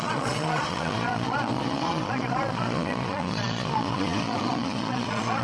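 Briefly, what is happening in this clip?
Several banger racing cars' engines running together, their pitch rising and falling again and again as the drivers accelerate and lift off around the track.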